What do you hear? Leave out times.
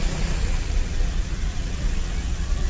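Steady low engine rumble with road and wind noise from a vehicle moving along a street in light traffic.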